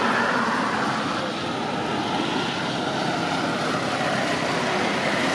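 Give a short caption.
Boeing 787 airliner's jet engines running at taxi power as it turns and lines up on the runway: a steady roar with a whine, changing suddenly in tone a couple of times.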